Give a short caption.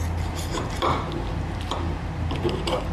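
Steel knife and fork clicking and scraping against a ceramic plate while slicing through a seared ribeye steak, in irregular short strokes.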